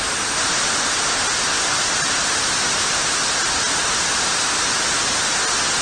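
Jet engine running at high power on a test stand inside a hush house: a steady, even rush of noise, mostly hiss, with no change in pitch or level.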